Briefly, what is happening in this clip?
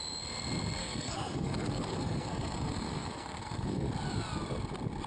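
Brushless electric motor and drivetrain of an Axial EXO RC buggy (Tekin RX8 ESC, 4600 kV four-pole motor on a 3S battery) whining, its pitch rising and falling as the throttle is punched and released.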